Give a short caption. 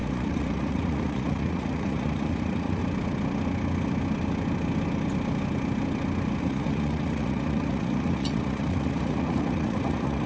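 A coach's Detroit Diesel Series 60 diesel engine heard from inside the cabin, running strongly with its pitch falling.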